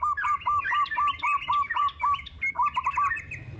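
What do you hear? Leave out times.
Yellow-vented bulbuls (trucukan) chattering and singing over one another in quick bubbly phrases and fast runs of repeated notes.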